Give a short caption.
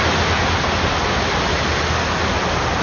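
Ocean surf breaking and washing up a sandy beach: a steady rush of waves.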